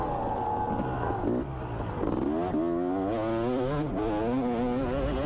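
2005 Kawasaki KX250 single-cylinder two-stroke dirt bike engine under hard throttle. The revs fall off as the throttle is chopped about one and a half seconds in, then climb back up and hold high with a wavering pitch as the bike accelerates.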